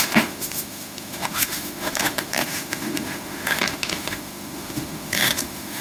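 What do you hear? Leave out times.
Yellow plastic toy capsule from a chocolate surprise egg handled and pried open by hand: a string of sharp plastic clicks and snaps.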